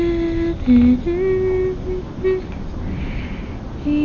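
A woman humming a few short held notes that dip and rise again, trailing off about halfway through.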